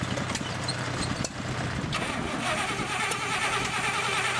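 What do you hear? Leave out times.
Dodge 318 V8 in a 1944 International Harvester farm tractor running.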